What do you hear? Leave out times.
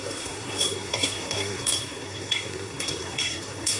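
A metal spoon clinking and scraping against a glass bowl as a thick spiced yogurt mixture is scraped out into a cooking pan.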